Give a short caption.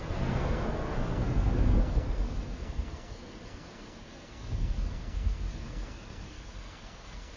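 A thunderstorm: a steady hiss of rain.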